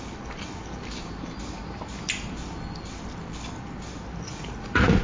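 Close-miked chewing of a mouthful of chicken, with faint, irregular wet clicks. There is a sharper click about two seconds in and one brief, much louder sound about four and a half seconds in.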